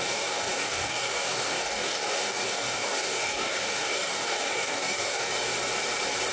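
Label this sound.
hair dryer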